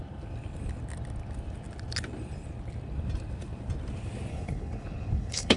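Steady low rumble of wind and water around a small boat at sea, with a couple of sharp clicks, about two and five and a half seconds in.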